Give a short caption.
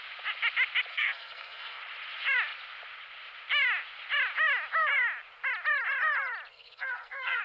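Pin-tailed sandgrouse calling: a rapid, continuous series of short calls from several birds, often overlapping at different pitches.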